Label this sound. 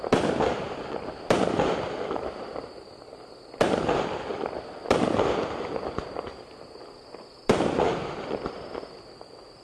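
fireworks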